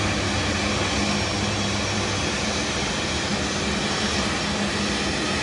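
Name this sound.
jet engine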